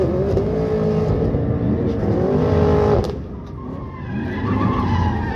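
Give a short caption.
A car doing a burnout and donuts.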